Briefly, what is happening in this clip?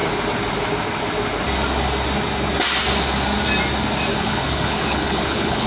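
Demag AC 615 all-terrain crane's diesel engine running steadily while the boom is lowered.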